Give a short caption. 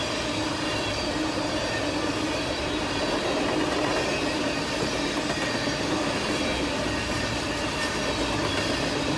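Tank cars of an oil train rolling steadily past: steel wheels running on the rails with a continuous rumble and clatter, over which sit steady ringing tones.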